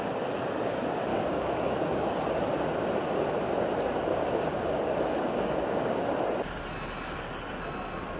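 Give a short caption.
Muddy floodwater rushing steadily down a concrete stream channel.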